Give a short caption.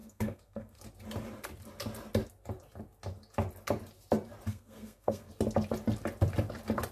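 A wooden spoon stirring a wet mash of boiled potato and beaten egg in a glass bowl, with quick, irregular squelches and knocks against the glass.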